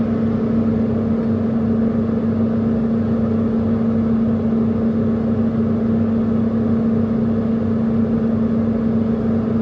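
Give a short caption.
Kobelco excavator's diesel engine running steadily under the moving boom.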